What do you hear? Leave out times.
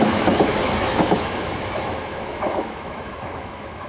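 Sanyo Electric Railway 5000-series six-car electric train approaching and passing close by, its wheels clacking over the rail joints.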